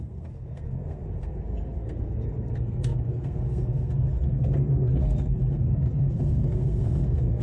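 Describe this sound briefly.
A car pulling away from a traffic light.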